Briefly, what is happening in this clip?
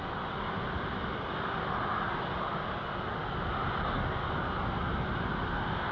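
Jet engines of a departing Singapore Airlines Boeing 777, a steady rushing noise that slowly fades.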